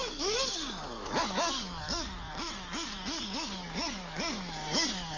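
Nitro RC buggy's FX glow engine revving hard in quick throttle bursts, its high whine rising and falling about twice a second.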